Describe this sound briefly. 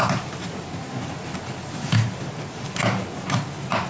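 Irregular light clicks and knocks of a cable plug being pushed into a socket on the back panel of a microneedling machine and the cables being handled.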